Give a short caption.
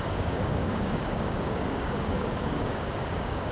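Steady rain hiss from a thunderstorm.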